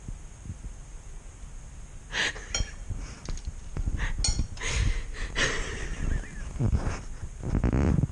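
A woman laughing in short, irregular bursts, the longest and loudest near the end, over low handling rumble.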